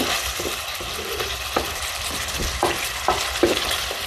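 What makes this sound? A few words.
frying pan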